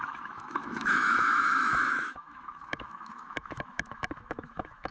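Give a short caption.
Scuba diver's regulator underwater.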